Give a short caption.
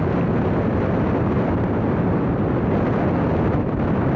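Steady rumble and rush of a CityCat ferry under way, heard from on board, with wind on the microphone.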